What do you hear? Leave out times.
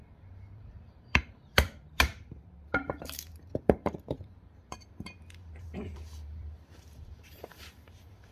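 Sharp wooden knocks of a Caleb Cox Tracker knife being driven into a small upright log to split it, coming in quick groups of two or three with pauses between.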